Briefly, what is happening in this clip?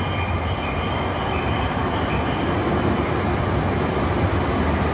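A Shinkansen bullet train running at an underground station platform: a steady rumble of running noise.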